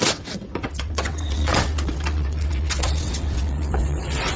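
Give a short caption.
A house door being unlatched and opened: scattered clicks and light rattles.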